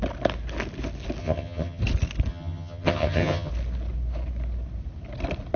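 A key scraping and picking at the wrapping and security sticker on a DVD case: irregular scratching and crinkling with small sharp clicks, a few louder ones along the way.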